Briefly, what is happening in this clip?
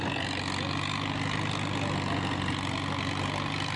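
Farmall tractor engine running steadily while it pulls a weight-transfer sled, its low drone holding an even pitch throughout.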